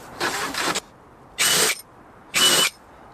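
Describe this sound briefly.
Cordless drill running into plywood: a few short bursts.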